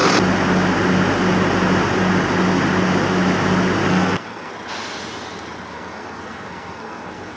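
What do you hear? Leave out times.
Motor vehicle engine and road noise with a steady low hum, cut by edits.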